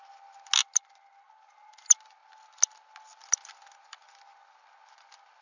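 A run of sharp clicks and taps, about six of them spread over a few seconds and loudest about half a second in, from handling a small metal tool and a 3D-printed plastic pattern against a sand-casting mould and its steel flask.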